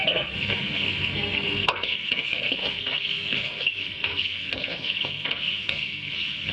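Chicken and chopped vegetables sizzling in hot oil in a pan as they are stir-fried, a steady hiss with a spatula scraping, knocking and clinking against the metal pan.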